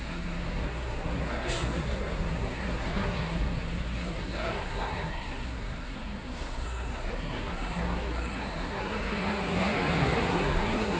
Nanchang Rd., Taipei City - Rainy Day
Rainy Day, Traffic noise and the crowd, Sony PCM D50 + Soundman OKM II
Taipei City, Taiwan, 16 August 2013